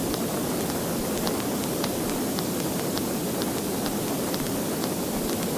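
Steady engine and airflow noise of a single-engine Cessna in flight, descending on its approach to land.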